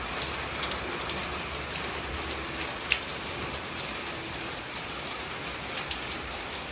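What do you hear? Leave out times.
Steady rain falling, with scattered single drops ticking.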